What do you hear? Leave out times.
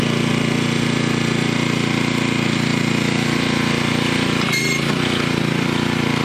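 The small engine of a Central Machinery towable backhoe runs steadily while the boom and bucket dig, with a few short sharp knocks along the way.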